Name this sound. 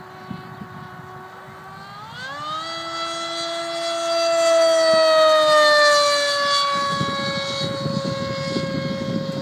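RC plane motor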